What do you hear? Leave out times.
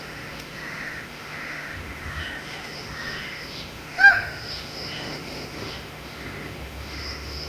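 Small birds twittering: rapid runs of short, high chirps that go on throughout, faint.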